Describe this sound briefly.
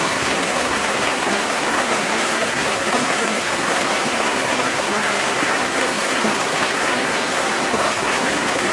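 A stream of running water flowing steadily, an even rushing and trickling that holds unchanged throughout.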